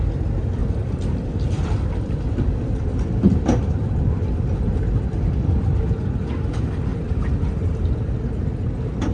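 Steady low rumble with water washing around a catamaran's hulls and the inflatable tender alongside, with a sharp knock about three and a half seconds in and a lighter one near the end.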